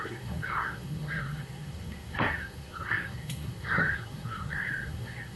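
A large flock of crows calling, with many faint short calls overlapping. A sharp click comes about two seconds in, with a lighter one about three and a half seconds in.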